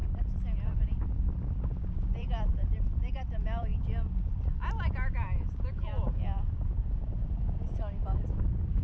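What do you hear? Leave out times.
Wind buffeting a camera microphone on a parasail rig aloft, a steady low rumble with hiss above it.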